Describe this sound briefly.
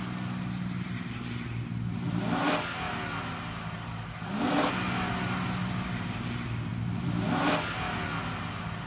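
2014 Lexus LS 460 F Sport's 4.6-litre V8 starting up and settling into a steady idle, heard from outside the car.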